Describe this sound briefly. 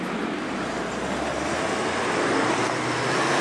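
City street traffic noise.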